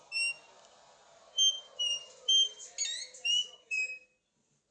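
A young girl's high-pitched squeaks, about eight short ones in quick succession, ending about four seconds in.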